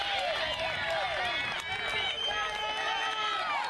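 Several high voices chanting and cheering at once in overlapping, drawn-out calls, typical of softball players cheering on a teammate.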